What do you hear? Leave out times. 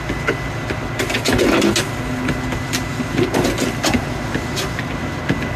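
GUDNYCE walking-pad treadmill running, its motor giving a steady low hum with a faint high whine.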